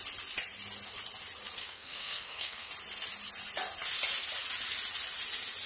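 Semolina batter sizzling as it is spooned into a hot, oiled appe pan with spluttering mustard seeds, a steady frying hiss. A few light clicks of a metal spoon against the pan.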